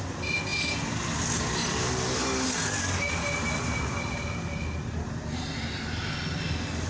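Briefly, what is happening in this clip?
Traffic and engine noise heard from inside a moving vehicle on a busy street.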